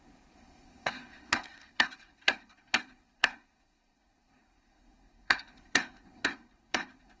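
Hammer driving a steel nail through a pine plank into a wooden chair leg: two runs of sharp blows, about two a second, with a pause of about two seconds between them.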